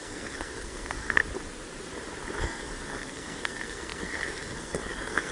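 Wind rumbling on the microphone outdoors, rising and falling, with a few faint clicks and rustles.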